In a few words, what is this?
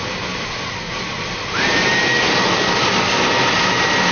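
vacuum cleaner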